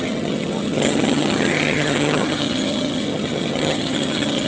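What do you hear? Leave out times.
Petrol brush cutter with a nylon trimmer line head, its engine running steadily.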